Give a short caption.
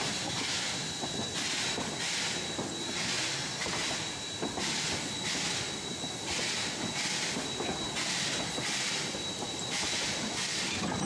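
Steam-hauled narrow-gauge train passing close.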